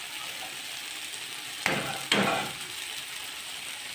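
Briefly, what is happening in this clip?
Thick tomato-and-pepper shakshuka sauce sizzling steadily in a frying pan.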